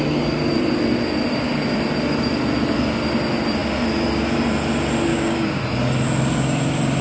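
Hino 500 dump truck's diesel engine working hard as the truck pulls up a slippery mud slope, its note stepping slightly lower about five and a half seconds in, with a thin high whine over it.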